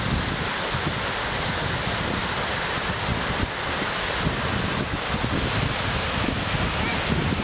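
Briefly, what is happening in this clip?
Water pouring over a stone weir, a steady loud rushing.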